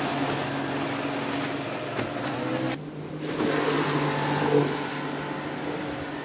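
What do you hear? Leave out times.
Outboard motors of speedboat water taxis running at speed past the listener, a steady engine drone over the hiss of hull and wake spray.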